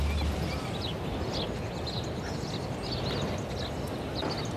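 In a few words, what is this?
birds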